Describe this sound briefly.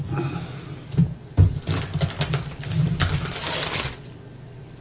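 Plastic shrink-wrap on a cardboard box being slit and peeled off.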